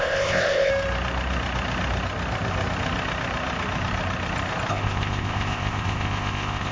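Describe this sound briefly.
Engine of a vintage Poclain hydraulic excavator running steadily while its boom is worked.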